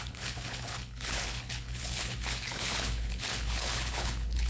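A white padded mailer envelope crinkling and rustling in dense, irregular crackles as it is handled and cut open with scissors.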